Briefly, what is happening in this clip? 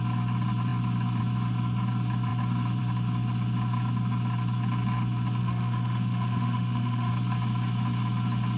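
Steady hum of an aquarium's hang-on-back filter motor running.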